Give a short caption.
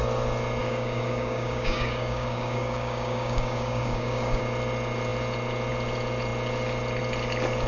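Lelit espresso machine's pump humming steadily while an espresso shot is extracted.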